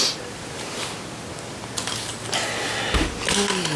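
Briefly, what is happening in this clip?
Handling noise from a hand-held camera being carried and moved about: scattered clicks, knocks and rustles.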